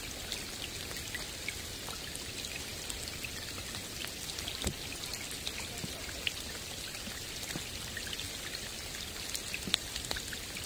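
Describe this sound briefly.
Steady light rain falling on a lake's calm surface and the surrounding forest: a soft even hiss dotted with the small sharp ticks of single drops.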